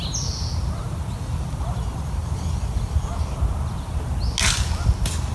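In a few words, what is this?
longbow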